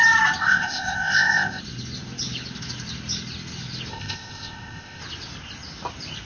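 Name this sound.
bird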